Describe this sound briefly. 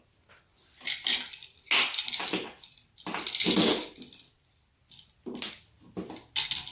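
Handling noises of wiring a light switch.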